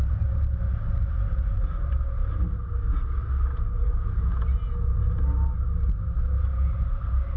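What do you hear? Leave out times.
Rushing air buffeting the microphone of a camera mounted on a hang glider's wing in flight: a loud, steady low rumble with a faint steady whistle above it.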